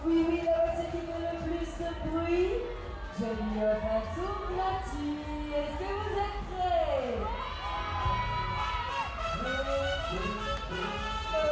Soundscapes > Urban
250424 173154-1 FR Teen-agers enjoying funfair in Paris
Teen-agers enjoying a fairground ride at a funfair in Paris, France. (1st file) I made this recording while teen-agers were enjoying a fairground ride in a famous funfair called ‘’la Foire du Trône’’, taking place in eastern Paris (France), every year during late spring. Recorded in April 2025 with a Zoom H6essential (built-in XY microphones). Fade in/out applied in Audacity.
noise, atmosphere, roller-coaster, machine